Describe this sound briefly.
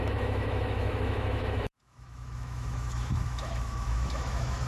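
Engines of 4x4 trucks running under load in deep snow: a steady low rumble.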